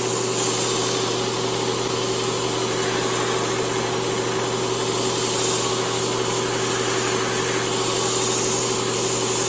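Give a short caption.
Small airbrush compressor's electric motor running with a steady hum, under the hiss of air and paint spraying from a gravity-feed airbrush at about 25 PSI. The hiss swells and fades while the motor hum stays even.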